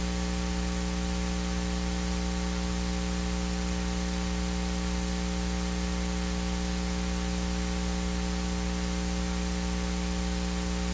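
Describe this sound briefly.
Steady electrical mains hum, a low buzz with many even overtones, over a constant hiss of static, unchanging throughout.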